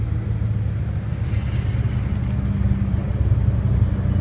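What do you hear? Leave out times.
A steady low mechanical hum with a few steady tones, like a running motor.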